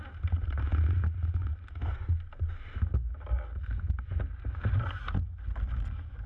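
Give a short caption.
Handling noise of a canoe carried overturned on a portager's shoulders, heard through a camera fixed inside the hull. There is a steady low rumble, frequent knocks and scrapes as he walks and the hull shifts, and a hissing rush that swells and fades.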